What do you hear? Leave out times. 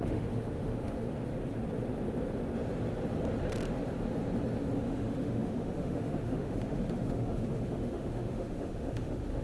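Steady road and engine noise inside a moving Honda car's cabin.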